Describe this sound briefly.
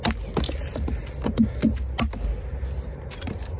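Kobalt 14-inch camp axe chopping into a soft, thin branch resting on a stump chopping block.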